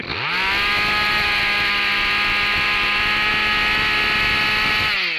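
26cc two-stroke brush cutter engine with a 34 mm bore revved up to full throttle, rising quickly, held steady at high revs for about four and a half seconds, then dropping back toward idle near the end.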